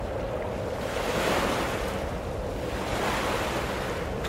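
Gentle sea waves washing in, a soft steady wash that swells and eases a couple of times.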